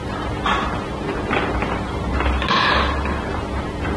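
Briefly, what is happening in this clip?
Small tools and metal parts clicking, tapping and clattering on a workbench while bolts are fastened with a screwdriver.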